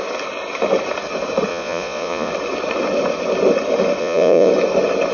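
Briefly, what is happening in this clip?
Homedics white noise sound machine playing its recorded rain sound: a steady hiss of falling rain.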